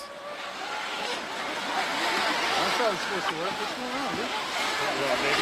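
River rapids rushing, with the whine of small electric RC jet boats' motors rising and falling as they are throttled.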